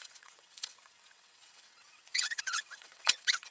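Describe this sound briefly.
Hand-cranked pasta machine running sheets of fresh egg dough through its cutter.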